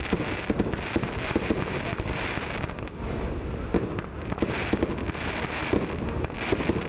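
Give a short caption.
Crown Pyrotechnics 'Silver Lion to Happy Stars' 49-shot firework cake firing: a rapid, unbroken stream of launch pops and crackling.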